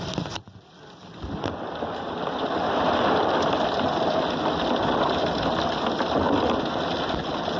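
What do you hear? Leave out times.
Steady rain during a thunderstorm.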